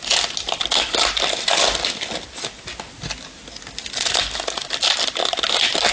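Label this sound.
card pack wrapper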